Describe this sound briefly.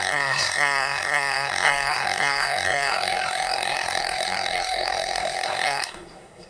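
Small electric motor spinning a fan inside a homemade plastic-bottle dryer: a steady, even whirring hum that does not change in pitch.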